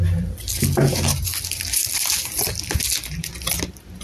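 Tarot cards being shuffled and handled: a run of quick papery flicks and rustles, the loudest about a second in.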